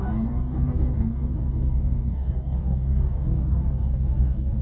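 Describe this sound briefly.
Nissan S15 Silvia drift car's engine idling steadily, heard from inside the cabin.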